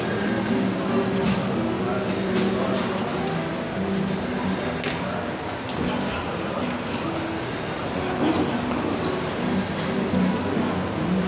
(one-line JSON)
{"title": "Porto, Rua de Cedofeita - guitar sketches", "date": "2013-10-01 13:16:00", "description": "young man sitting at one many cafes on the promenade, having his coffee and practicing guitar tunes.", "latitude": "41.15", "longitude": "-8.62", "altitude": "93", "timezone": "Europe/Lisbon"}